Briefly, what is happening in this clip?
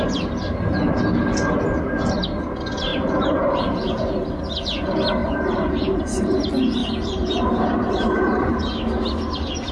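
Small birds chirping over and over, above a steady low rumble from the engines of an Airbus A320neo on final approach.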